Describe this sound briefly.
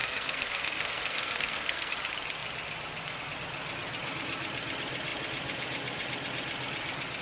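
1955 Pontiac Chieftain's V8 running steadily at idle with its valve covers off, the rocker arms working in the open, on fresh 10W-40 oil with Marvel Mystery Oil added to test whether it runs quieter.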